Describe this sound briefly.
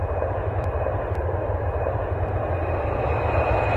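Jet airliner engines running: a deep rumble and roar that grows steadily louder.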